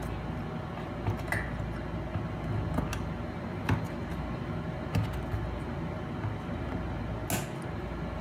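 Scattered light clicks and taps of a plastic suction-cup tool being gripped, pulled and reset on a laptop's aluminium bottom case, with the sharpest click near the end.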